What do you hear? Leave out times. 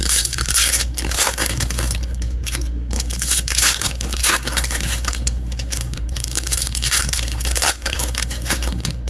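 Plastic wrapping of Topps 2020 Series 2 baseball card blaster boxes and packs being torn open and crinkled by hand: irregular rips and crackles throughout, over a steady low hum.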